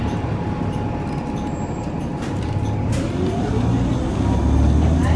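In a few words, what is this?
engine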